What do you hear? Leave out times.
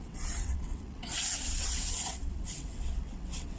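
Pencil scratching across paper as lines are drawn along a steel ruler.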